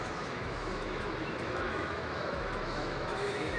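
Steady, even background hiss of a large gym's room noise, with no distinct knocks or clanks.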